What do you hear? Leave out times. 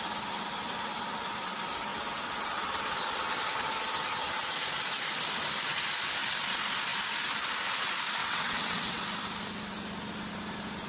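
CNC wood lathe sanding a turned wooden spindle: electric motors running with a steady whine while an abrasive wheel rubs against the spinning wood.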